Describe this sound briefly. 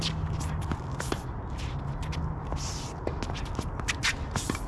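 Tennis shoes stepping and scuffing on a hard court.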